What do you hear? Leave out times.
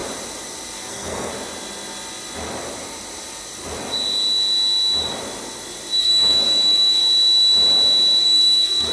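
CNC vertical machining center finishing a steel dome with an end mill.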